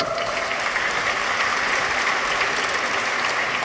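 Audience applauding: many people clapping at a steady level.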